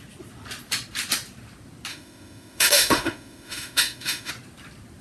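Lego brick pump shotgun being worked: a series of light plastic clicks, then one loud sharp snap of it firing about three seconds in, followed by more clicks.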